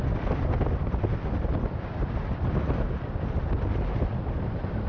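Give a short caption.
Wind buffeting the microphone: a loud, unsteady rumble that rises and falls with the gusts.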